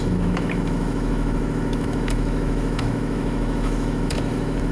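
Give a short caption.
Computer keys clicking a few times as figures are typed, over a steady low hum made of several fixed tones.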